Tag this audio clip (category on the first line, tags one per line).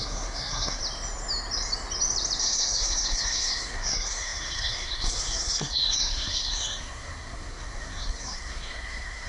Soundscapes > Nature
alice-holt-forest
field-recording
meadow
natural-soundscape
nature
phenological-recording
raspberry-pi
soundscape